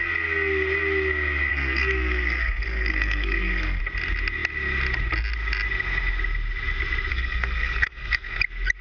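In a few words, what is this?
snowmobile engine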